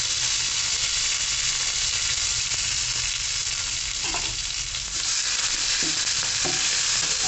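Crushed garlic, cumin, curry leaves and coriander leaves sizzling in hot oil in a non-stick frying pan, with tempering mustard seeds and urad dal. The sizzle is a steady hiss that grows louder about five seconds in, when a wooden spatula stirs the pan.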